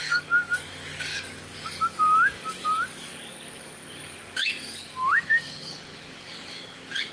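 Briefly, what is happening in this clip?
Young cockatiel giving short rising chirps, singly and in quick runs of two to four, with scattered clicks and cloth rustling as it is handled and lifted out of its box.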